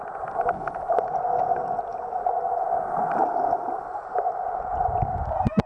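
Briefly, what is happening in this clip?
Muffled underwater sound of shallow seawater picked up by a camera held beneath the surface: a steady dull rush with small clicks and knocks.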